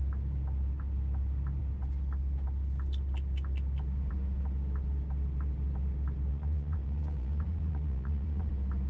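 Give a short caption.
Scania truck's diesel engine pulling steadily under held throttle on a snowy climb, a deep drone heard from inside the cab.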